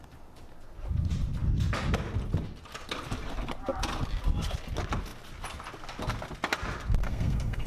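Handling noise from a handheld camera being jostled and swung about: a heavy rumble with many knocks and bumps, and a loud thud near the end.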